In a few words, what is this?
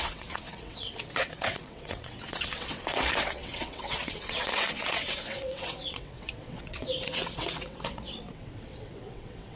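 plastic mailer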